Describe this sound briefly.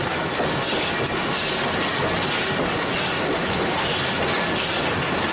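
Steam locomotive running, heard from inside its cab.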